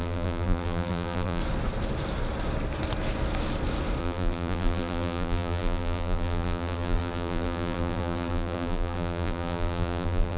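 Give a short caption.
Chevrolet Suburban running at about 60 mph on cruise control, heard from inside the cab: a steady engine drone over road noise.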